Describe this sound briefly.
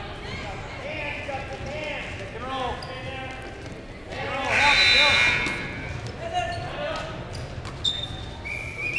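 Gym sound of a youth basketball game.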